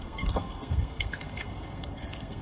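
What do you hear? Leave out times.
Cutlery and dishes clinking at a meal: scattered light clinks and taps, with a few dull low knocks.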